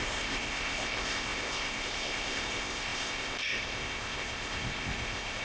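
Sauerkraut with bacon and onion sizzling gently in an enamelled skillet over low heat, a steady hiss with one sharp pop a little past the middle.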